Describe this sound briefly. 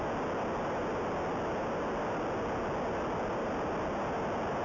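GE LM1500 industrial gas turbine, an aeroderivative of the J79 jet engine, running steadily on its test stand. It makes a loud, even rushing noise with no distinct whine and no change in pitch or level, heard somewhat muffled through a microphone wrapped in foam under a jacket.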